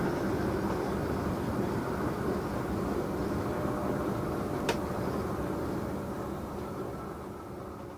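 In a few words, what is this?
train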